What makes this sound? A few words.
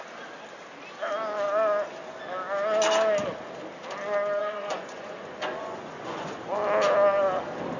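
calf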